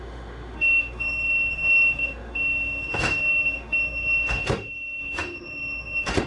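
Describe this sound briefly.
Multimeter continuity tester beeping with a steady high tone on a microwave door switch, which is making contact with the door shut.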